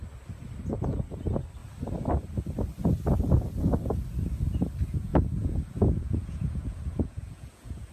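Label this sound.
wind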